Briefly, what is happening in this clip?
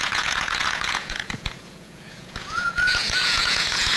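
Aerosol spray-paint can spraying red paint onto a stencil.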